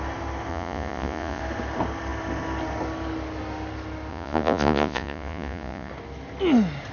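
Excavator's diesel engine idling with a steady, even low pulsing. A short clatter of knocks comes a little past the middle.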